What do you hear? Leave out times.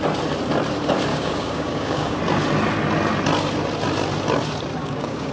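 Motor cruiser's engine running at low speed as the boat passes close by.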